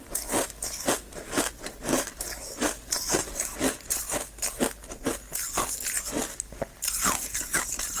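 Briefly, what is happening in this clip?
Chunks of packed, squeaky frozen shaved ice being bitten and chewed.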